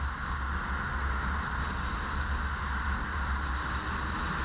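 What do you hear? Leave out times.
Steady rush of wind on the microphone mixed with the running noise of a motorbike ridden along a road.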